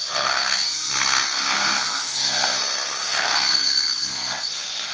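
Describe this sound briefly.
Thunder Tiger X50-E electric RC helicopter with a Hacker Turnado brushless motor in flight: a thin, steady high whine over the swish of the rotor blades.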